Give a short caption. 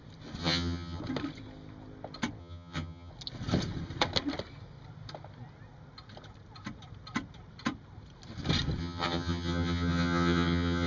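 Yamaha outboard motor being pull-started: repeated pulls of the recoil starter with clicks, knocks and short low surges.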